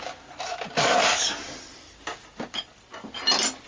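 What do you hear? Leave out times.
Metal tools and workpiece parts clinking and clattering as they are handled and set down, many separate sharp knocks, some ringing briefly, with a few longer scrapes in between.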